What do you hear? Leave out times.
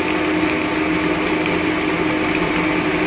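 Tomato, onion and black bean mixture simmering and sizzling in a frying pan over a steady hum.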